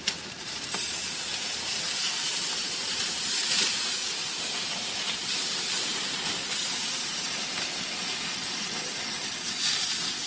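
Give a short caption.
Pork chops sizzling on a hot gas grill, a steady hiss.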